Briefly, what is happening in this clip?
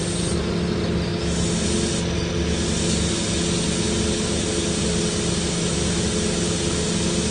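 A Scania N230UD double-decker bus's diesel engine and drivetrain running steadily, heard from the upper deck.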